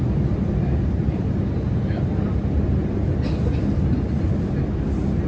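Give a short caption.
Steady low rumble and rolling noise of an electric passenger train running, heard from inside the carriage.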